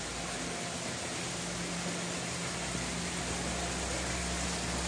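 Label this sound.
stream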